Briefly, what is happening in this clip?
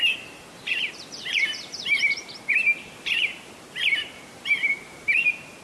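American robin singing.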